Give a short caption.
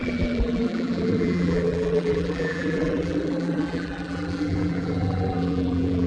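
50cc GY6 four-stroke scooter engine running steadily at full throttle at its top speed of about 35 mph, with wind rushing past.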